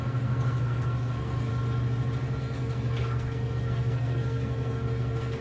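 A steady, loud low machine hum with several steady higher tones over it, and a brief higher blip about three seconds in.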